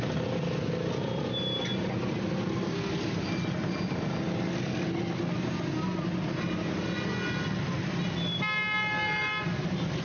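Busy street background with a vehicle horn honking for about a second near the end.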